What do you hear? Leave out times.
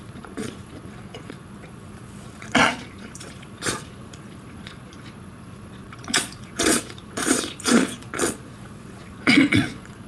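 A person noisily slurping spicy noodles out of chili oil, a series of short wet sucking bursts, some in quick clusters, with a few coughs and throat-clearing noises from the heat of the chili.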